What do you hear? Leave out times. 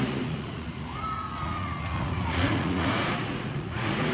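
Monster trucks' supercharged V8 engines revving hard over and over, the pitch rising and falling with each blip of the throttle.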